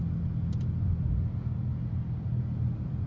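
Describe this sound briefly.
A BMW car driving, heard from inside the cabin: a steady engine hum with road noise, its pitch shifting a few times.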